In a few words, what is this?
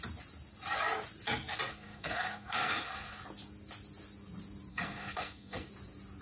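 insects, fruit bunches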